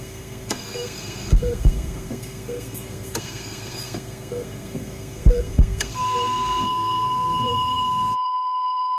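Slow doubled heartbeat thumps, two pairs about four seconds apart, over a low steady hum with faint beeps. About six seconds in, a steady high monitor tone begins: a flatline, the sign that the patient's heart has stopped. About two seconds later the hum and the rest drop out, leaving the tone alone.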